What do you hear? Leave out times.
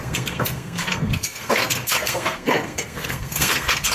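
Scattered knocks and clanks of steel scaffolding frames being handled.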